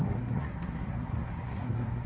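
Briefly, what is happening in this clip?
Shinkansen Nozomi bullet train cabin noise.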